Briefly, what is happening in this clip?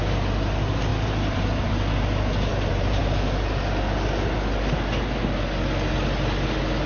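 Thaco Forland light truck's diesel engine running steadily under heavy load as the truck, laden with acacia logs, climbs a steep, rocky track.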